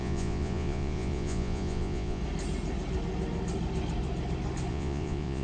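A boat's diesel engine running steadily at close range, with water churning from a propeller.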